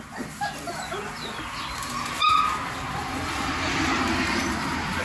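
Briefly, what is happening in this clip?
Three-week-old livestock guardian puppies whimpering faintly.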